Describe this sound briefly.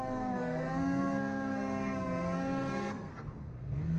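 Polaris Matryx RMK 850 snowmobile's two-stroke twin engine running at steady high revs.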